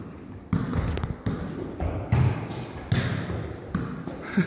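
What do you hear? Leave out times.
A football kicked and juggled back and forth between two players.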